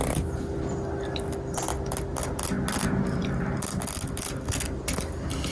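Thin filleting knife cutting along a garfish on a plastic cutting board: a string of short, faint scrapes and ticks as the blade slices through skin and flesh and touches the board.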